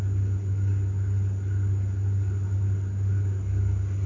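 A steady low hum that holds level throughout, with a faint haze of noise above it.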